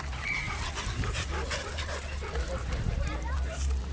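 Dogs at close quarters, with a brief high whine about half a second in, over a steady low rumble and faint background voices.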